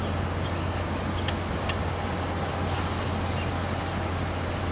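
Steady low rumble under an even wash of outdoor harbour noise, with two faint clicks about one and a half and two seconds in.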